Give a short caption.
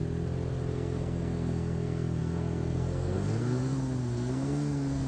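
Jet ski engine running under way.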